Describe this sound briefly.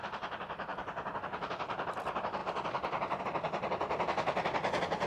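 Steam-hauled passenger train approaching and passing close by.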